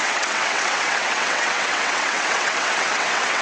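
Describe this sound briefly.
A large arena crowd applauding, a dense, steady clapping that holds at one level without a break.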